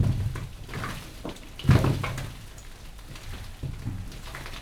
ruin of german ammunition factory, Ludwikowice Klodzkie, Poland - inside a tunnel
18 July 2008, 15:20